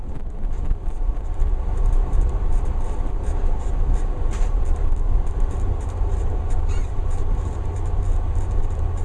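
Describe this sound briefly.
383-series electric limited express train running, heard from inside the front car: a steady low rumble of wheels on rail.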